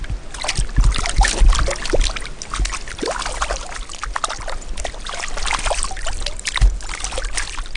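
Water splashing and sloshing irregularly as a hooked brook trout thrashes at the surface, loudest about one to two seconds in.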